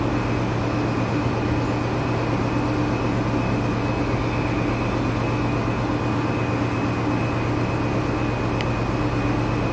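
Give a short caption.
Diesel engines of an East Midlands Trains Class 222 Meridian running steadily: a continuous low drone with a thin high whine over it, and a few faint knocks.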